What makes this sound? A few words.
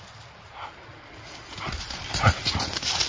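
dog footsteps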